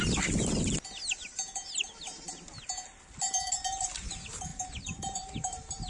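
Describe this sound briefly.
Farmyard sound.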